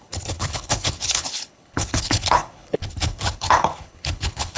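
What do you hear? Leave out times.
Zwilling Henckels chef's knife cutting the rind off a whole pineapple on a wooden cutting board: repeated crunching, sawing strokes through the tough skin, with now and then a sharp knock of the blade on the board.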